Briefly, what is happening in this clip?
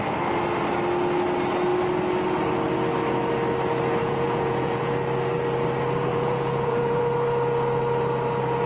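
Articulated bus engine and drivetrain running under way, heard from inside the passenger cabin.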